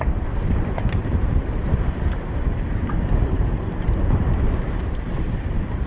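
Wind buffeting a helmet-mounted action camera's microphone during a downhill mountain-bike descent on a dirt trail, a steady low rumble with faint ticks and rattles from the bike.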